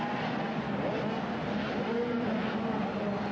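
Several 80cc two-stroke motocross bikes racing together, their engines revving up and down in pitch, overlapping.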